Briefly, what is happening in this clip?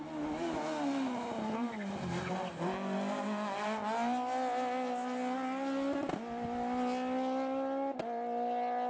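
Hillclimb race cars accelerating hard up a mountain road one after another at full throttle. Their engine notes climb through the revs and drop back at each gear change.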